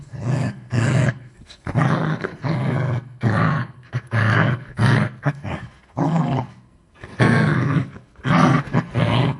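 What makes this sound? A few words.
dog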